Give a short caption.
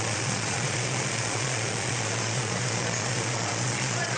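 Gas burners under large cooking pots running with a steady rushing noise over a low, constant hum.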